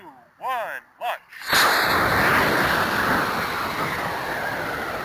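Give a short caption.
Model rocket's onboard camera audio.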